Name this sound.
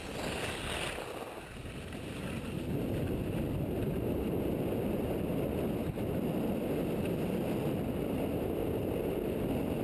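wind and snow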